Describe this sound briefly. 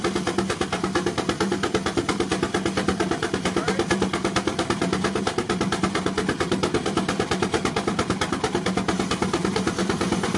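Baker Uniflow steam traction engine running under heavy load on a belt-driven Prony brake, with rapid, even exhaust beats and the machinery's steady running noise.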